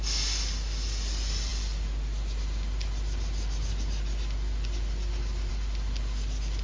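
Pen stylus scratching across a graphics tablet as lines are drawn: a run of scratchy strokes in the first couple of seconds, then faint ticks and taps.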